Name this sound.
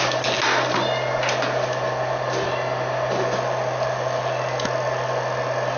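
knock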